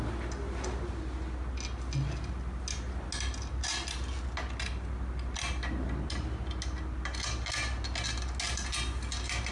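Light, irregular metallic clicks and taps as a 3D printer's metal heated bed, with its mounting screws and springs, is fitted down onto the bed carriage.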